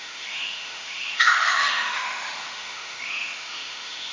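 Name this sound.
turkey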